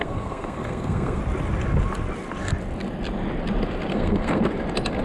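Mountain bike rolling along a gravel road: tyres on loose gravel under a steady rush of wind on the microphone, with sharp rattling knocks from the bike, several of them close together near the end.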